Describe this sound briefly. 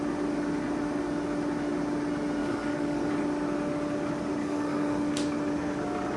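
Bridgeport vertical milling machine running with a steady mechanical hum and a held low tone.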